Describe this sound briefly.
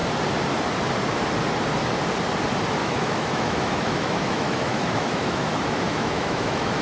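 Steady rain falling on a wet concrete yard: an even, unbroken hiss with no single drops or other events standing out.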